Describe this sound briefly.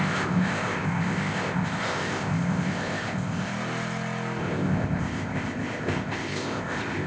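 Car engine revving hard, its pitch rising and falling again and again during a burnout, over the noise of rear tyres spinning and squealing on concrete.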